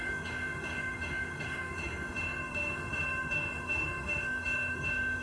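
Railroad grade-crossing warning bell ringing steadily at about three strokes a second, over the low rumble of a stopped freight train.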